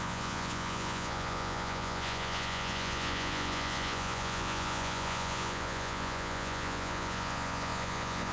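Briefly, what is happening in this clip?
Small petrol generator engine running steadily just after being pull-started.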